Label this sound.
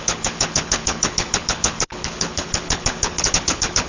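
bat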